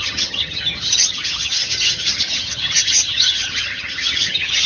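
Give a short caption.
Budgerigars chattering and warbling without a break, a dense run of quick chirps and squawks. It is the courtship and mating chatter of a budgie pair.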